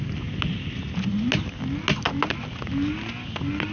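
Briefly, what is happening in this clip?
Axe splitting firewood rounds on a chopping block.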